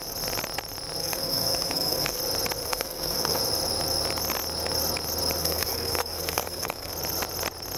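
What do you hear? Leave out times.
A car driving on a snow-covered road, heard from inside the car: steady running noise with a constant high whine and fine crackling, likely from the tyres on the snow.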